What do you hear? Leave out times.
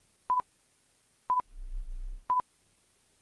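Countdown timer beeping.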